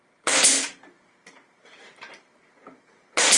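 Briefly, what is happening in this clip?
Pneumatic brad nailer driving nails into an MDF jig.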